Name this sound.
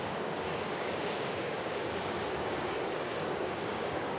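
noise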